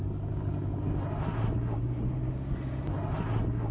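Performance SUV engines idling at a drag-race start line, a steady low drone that holds one pitch without revving up.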